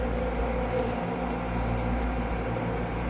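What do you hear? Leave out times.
Steady low hum and hiss of indoor shop ambience, with no distinct events.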